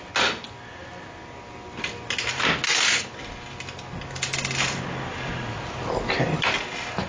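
Small hard parts being picked up and set down on a glass tabletop: a few separate sharp clicks and clatters, with a short scraping rustle in between.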